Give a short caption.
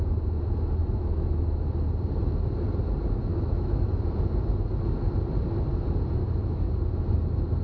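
Tecnam light aircraft's engine and propeller running steadily in flight, heard inside the cabin as a constant low drone with a thin high tone and rushing air over it.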